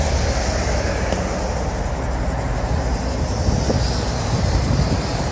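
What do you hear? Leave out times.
Steady low rumble with an even hiss above it, unbroken throughout.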